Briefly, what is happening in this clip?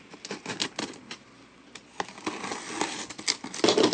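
A heavy corrugated cardboard case being handled and opened.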